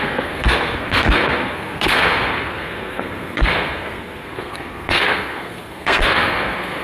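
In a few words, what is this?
fireworks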